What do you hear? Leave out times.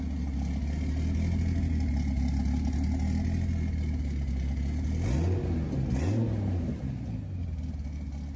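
Twin-turbo Dodge Viper V10 idling steadily on its first run, its throttle blipped by hand at the throttle body.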